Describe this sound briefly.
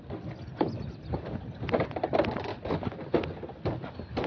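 Footsteps knocking and clattering on a walkway of loose bamboo poles, in an uneven string of hollow knocks.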